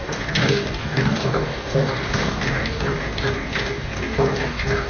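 Water poured in a steady stream from a plastic pitcher into a plastic bottle, splashing and gurgling as the bottle fills.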